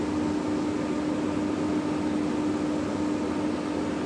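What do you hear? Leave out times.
Diesel engine of a Fortuner 100 kVA silent-canopy generator set running steadily at constant speed, an even, loud hum with one strong steady tone, while it powers a bank of test lamps.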